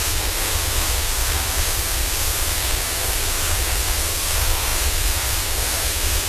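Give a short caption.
Loud, steady static hiss with a low hum underneath: electrical noise in the livecam's audio feed.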